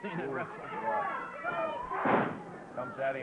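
A single loud slam from the wrestling in the ring, about two seconds in, amid voices: a blow or a body landing on the ring.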